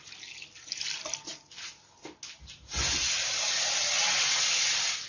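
Light clicks and knocks, then, about two and a half seconds in, water poured in a steady stream into the pot of sautéed mung beans and chicken for about two seconds, stopping sharply.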